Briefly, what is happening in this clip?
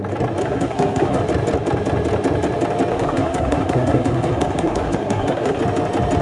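Electric sewing machine running a straight stitch through a folded trouser waistband, with a rapid, even needle rattle.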